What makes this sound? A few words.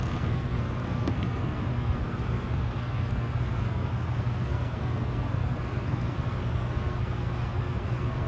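motor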